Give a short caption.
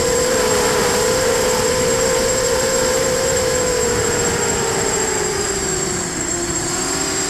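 Onboard sound of an FPV hexacopter's electric motors and propellers whining.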